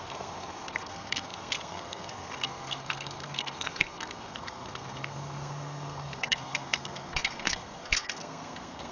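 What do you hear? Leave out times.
Samoyed puppy eating raw food from a stainless steel bowl in a wire stand.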